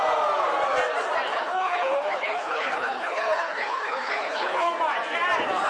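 Crowd of spectators talking and calling out over one another, many voices overlapping, with one long falling shout at the start.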